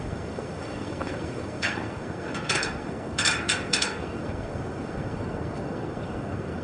Rue de lEtoile, Uccle, Belgique - finally peace 6
22 March 2020, ~10:00